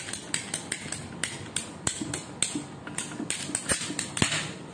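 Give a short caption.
Ratcheting PVC pipe cutter clicking as its blade is squeezed shut through a 3/4-inch PVC riser pipe.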